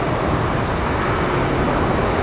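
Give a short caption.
Jet airliner engines.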